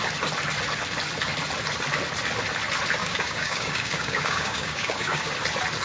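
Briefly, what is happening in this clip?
Steady rush of water pouring into a swimming pool, churning the surface.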